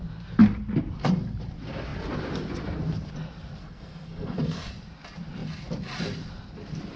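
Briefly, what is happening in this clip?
Irregular knocks and clunks of yard equipment being handled and set down on a wooden shed floor.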